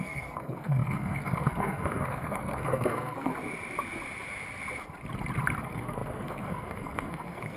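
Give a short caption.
Underwater sound of scuba divers' exhaled regulator bubbles.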